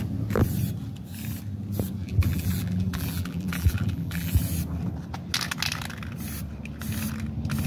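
Aerosol spray can sprayed in quick short bursts, two or three hisses a second with a longer hiss about five and a half seconds in. A few dull thumps stand out among the hisses.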